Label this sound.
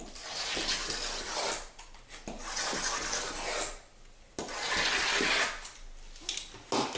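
cardboard boxes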